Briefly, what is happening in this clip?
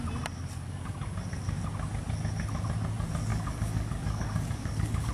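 A large knife striking a coconut.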